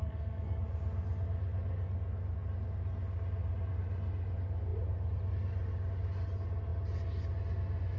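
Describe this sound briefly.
An approaching Norfolk Southern freight train: a deep low rumble from its diesel locomotives that grows steadily louder.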